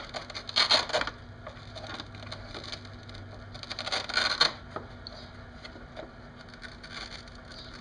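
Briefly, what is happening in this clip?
Hands working inside a motorcycle's plastic fairing.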